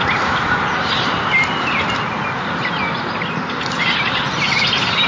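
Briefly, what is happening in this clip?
Outdoor ambience of small birds chirping on and off over a steady background hiss.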